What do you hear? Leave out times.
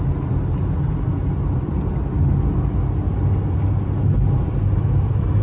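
Steady in-cabin drone of a small petrol car at highway speed, tyre and wind noise mixed with the engine of a Citroën C3 1.0, a three-cylinder.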